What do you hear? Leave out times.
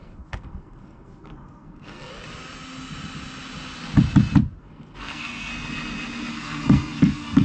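Cordless drill-driver at work on wooden roof boards: knocks on the boards and short runs of the tool.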